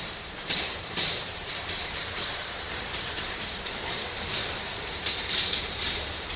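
Freight train boxcars rolling past: a steady rumble of wheels on rail with clacks now and then, and a high wheel squeal that flares up and fades several times.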